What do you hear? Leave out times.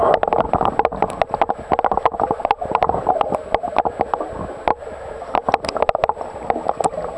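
Underwater gurgling and crackling, muffled as heard through a waterproof camera housing, with a faint steady high whine above it.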